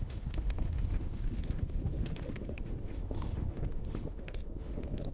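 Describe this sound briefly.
Continuous rushing water noise, dense and steady, with many small splashes and crackles.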